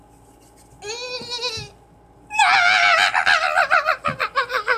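A girl singing in a loud, fast-wavering, bleat-like warble: a short phrase about a second in, then a long, high note from about halfway that wobbles and slides down in pitch.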